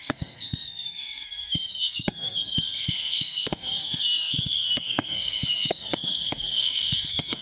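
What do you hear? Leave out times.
A 100-shot firework cake firing silver whistling comets in quick succession: overlapping whistles falling in pitch over a dense run of sharp shots and burst cracks.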